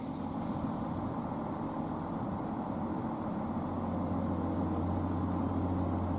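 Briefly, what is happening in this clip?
A train's diesel engine running at idle at the platform, a steady low hum.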